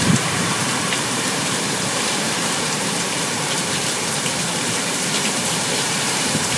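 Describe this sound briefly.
Heavy hurricane rain pouring steadily, pattering on the wet walkway and plants.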